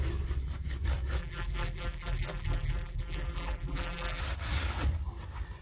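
Shop rag rubbing polishing compound off a steel crankshaft journal in quick back-and-forth strokes, about four a second, fading out near the end.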